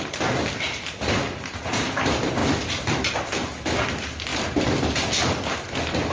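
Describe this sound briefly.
Heavy hail falling: a dense, irregular clatter of thuds and taps as hailstones strike wet paving and garden pots.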